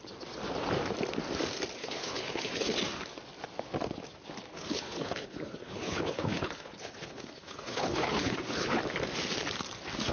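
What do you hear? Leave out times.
Branches and dry leaves brushing, snapping and crackling against clothing and gear, with footsteps, as someone pushes through dense thorn bush; the sound comes in irregular bursts.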